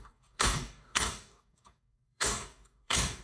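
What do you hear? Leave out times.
Hammer blows on metal under a Club Car golf cart, knocking on the steering connecting rod's joint to drive it loose.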